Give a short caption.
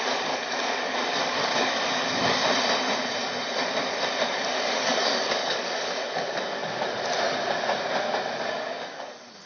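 First-generation diesel multiple unit running on the rails.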